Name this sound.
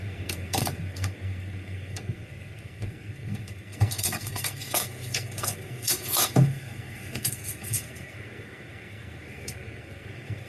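tape measure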